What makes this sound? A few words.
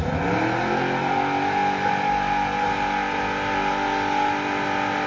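car engine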